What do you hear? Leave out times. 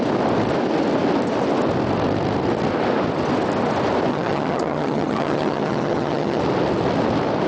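Mountain bike rolling fast down a rough gravel and stone trail: a steady rush of tyre noise and wind on the microphone, with occasional knocks as the bike jolts over stones.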